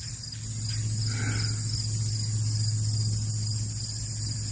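Insects chirping steadily in a continuous high drone, over a low steady hum that swells a little from about a second in and eases off near the end.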